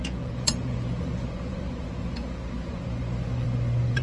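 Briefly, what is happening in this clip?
Wrench clicking and metal tools clinking on the lower shock-absorber mount bolts of a Jeep Cherokee's front suspension as the 13 mm nuts are undone, in short scattered clicks over a steady low hum.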